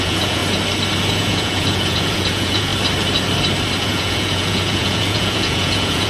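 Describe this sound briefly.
Edge milling machine's single milling head cutting a bevel along the edge of a steel plate: a steady machining noise with a constant low hum and faint, regular ticking.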